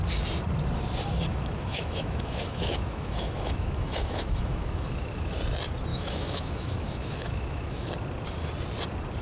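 Gua sha scraper drawn in short, quick strokes over oiled skin of the palm and fingers, a run of irregular scrapes about two a second.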